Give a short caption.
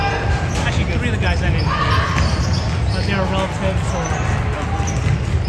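A basketball dribbled on a hardwood gym floor, with voices calling out across the echoing gym.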